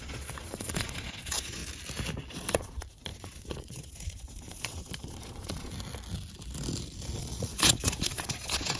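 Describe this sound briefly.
Paper masking tape being peeled off along a freshly siliconed door-seal edge, a slow tearing and crinkling with scattered sharp crackles.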